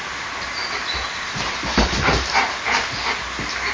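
Two wolfdogs, an adult and a pup, play-wrestling on a rug: soft scuffling and bumping of paws and bodies, with a dull thump about two seconds in.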